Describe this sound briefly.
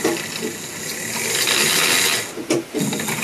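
Triang or Lima model railway train running on the track.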